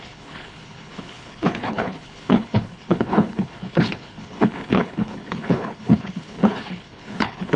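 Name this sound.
thuds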